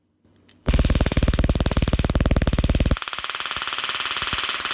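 Taser X26 stun gun firing with its electrodes against a raw egg: a loud, rapid, even electric crackle that starts about half a second in. About two seconds later the crackle turns thinner, with less low end, and keeps going.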